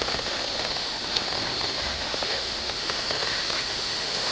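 Skis sliding over packed, groomed snow: a steady hiss with small crackles, over a low steady rumble.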